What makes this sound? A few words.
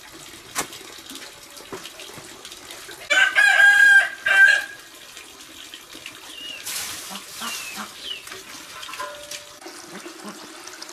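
rooster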